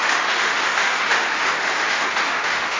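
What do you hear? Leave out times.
Audience applause: a few scattered claps.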